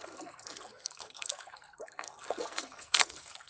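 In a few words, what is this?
water lapping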